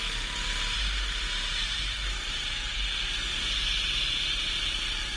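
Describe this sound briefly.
Racing go-kart engine heard from onboard.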